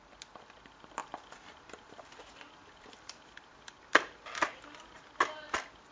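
Small plastic clicks from the buttons of a RadioShack 12-262 weather alert radio being pressed, with a few sharper clacks about four to six seconds in as the radio is handled.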